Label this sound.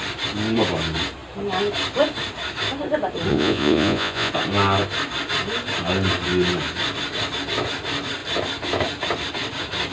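scraping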